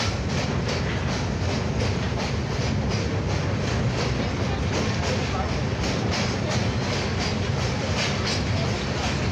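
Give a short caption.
Train running across a riveted steel truss rail bridge, heard from inside the carriage through an open window: a steady heavy rumble with rapid wheel clatter.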